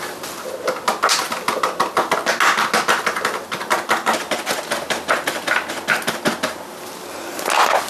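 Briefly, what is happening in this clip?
Paper flour bag crinkling as flour is poured from it into a glass measuring jug, a quick run of small crackling ticks.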